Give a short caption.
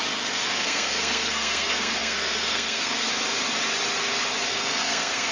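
Logmaster band sawmill resawing a wooden beam: the band blade cutting steadily through the wood, loud and unbroken, with the machine running throughout.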